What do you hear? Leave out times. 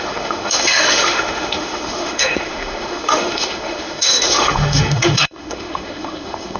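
Mustard gravy simmering in a metal kadai, with a steel spatula now and then scraping and clinking against the pan as it stirs.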